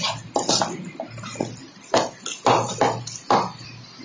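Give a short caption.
A metal spoon stirring and scraping a thick, pasty stuffing mixture in a bowl, with irregular clicks and knocks of the spoon against the bowl.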